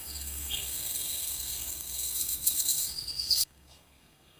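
Raw rice grains poured into a bowl, a steady grainy hiss that stops abruptly about three and a half seconds in.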